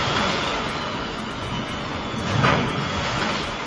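Heavy truck driving by, a steady engine and road noise that swells once about two and a half seconds in.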